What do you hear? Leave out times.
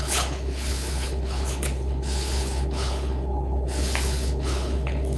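A person breathing hard through a half-face respirator mask with filter cartridges, the breaths coming as uneven rushes of air, over a steady low drone.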